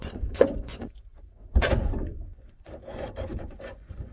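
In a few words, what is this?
ratchet spanner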